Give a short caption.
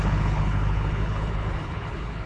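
Land Rover Defender 110 driving away on a dirt road.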